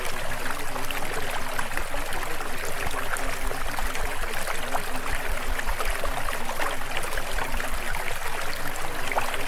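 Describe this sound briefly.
A steady running-water sound, like a flowing stream, over a steady low hum, with a fast, even pulse in loudness.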